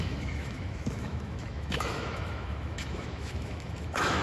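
Badminton rally: rackets strike the shuttlecock three times about two seconds apart, each hit echoing briefly in the hall. The last and loudest is an overhead smash near the end.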